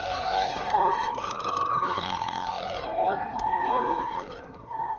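Air rushing over a free-falling stratospheric balloon payload after the balloon burst, heard on the camera's own microphone: a wavering whistle that slowly rises and falls in pitch, over wind noise that is heaviest in the first three seconds. These are the 'terrifying sounds of falling'.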